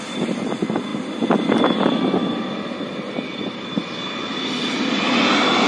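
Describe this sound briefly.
Twin-engine widebody jet airliner on low final approach, passing overhead.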